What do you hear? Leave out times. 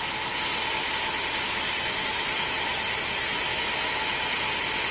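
Band sawmill running between cuts, its motor and band blade turning freely without cutting wood.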